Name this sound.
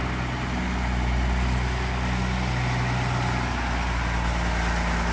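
semi truck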